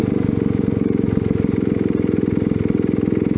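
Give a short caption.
Vintage McCulloch chainsaw engine running steadily.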